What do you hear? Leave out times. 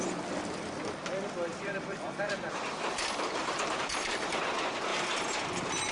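People's voices over steady background noise.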